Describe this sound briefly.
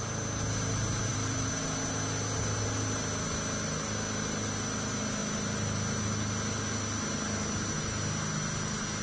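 Power drill running at high speed, boring a large bit through a carbon-fibre roof panel.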